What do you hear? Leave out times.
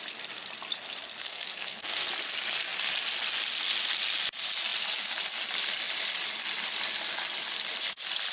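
Breaded chicken strips deep-frying in hot oil in a pot: a loud, steady sizzle and crackle of bubbling oil. The level jumps or drops abruptly several times.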